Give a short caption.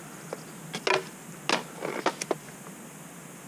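Scattered sharp clicks and light snaps, coming irregularly, sometimes two or three close together, with quiet between them.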